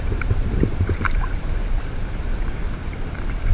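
Water lapping and small splashes right at the microphone on the surface of a pool, with a few light ticks about a half to one and a half seconds in, over a steady low rumble.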